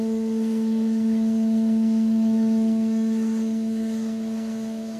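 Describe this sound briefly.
Hydraulic pump motor of a 1980 KONE platform lift humming steadily while the platform travels.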